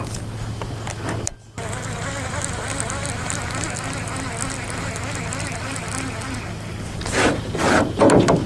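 Fishing reel being cranked on a retrieve, giving a steady buzzing whirr, with a sharp click about a second in. Louder irregular knocks and rustles near the end.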